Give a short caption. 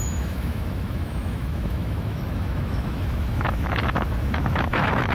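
Motorcycle taxi running through city traffic, its engine a steady low rumble.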